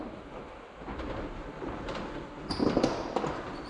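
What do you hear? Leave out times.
Metal roller shutter door rolling up, rattling and scraping.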